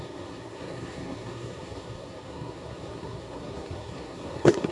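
Steady low background rumble. Near the end, a sharp knock is followed closely by a smaller one as the leather safety shoe is handled over the worktable.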